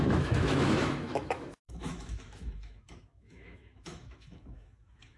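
A carpeted cat tree toppling over with a loud crash and clatter lasting about a second and a half. Then light scratching and clicks of a cat's claws climbing a tall scratching post, with a louder scuffle near the end.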